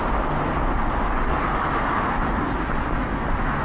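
Steady outdoor city-traffic noise with a low, uneven rumble underneath and a few faint ticks.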